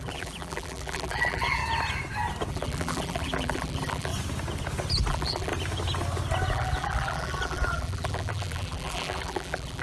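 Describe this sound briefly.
Ducklings shuffling in a plastic basin, with many small clicks and taps of feet and bills on the plastic.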